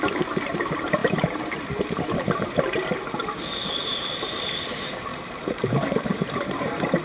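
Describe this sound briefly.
Scuba diver breathing through a regulator, three slow breaths.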